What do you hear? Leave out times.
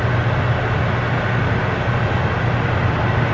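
Kitchen range hood fan running steadily with a low hum.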